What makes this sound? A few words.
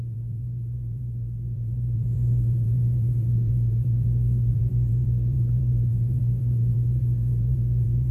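hum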